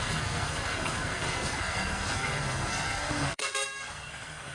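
Hoa Mai light dump truck's diesel engine running loud and close as the truck drives past, with a short horn toot near the end, after which the sound drops away.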